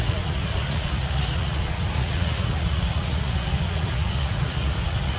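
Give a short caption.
Insects buzzing in one steady high-pitched tone over a continuous low rumble, with a few faint clicks.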